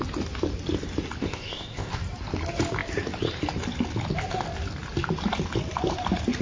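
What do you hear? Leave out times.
Freshly repotted garden soil in a plastic pot being watered, air bubbling up through the wet soil as a dense run of small pops and crackles, with a few faint short tones.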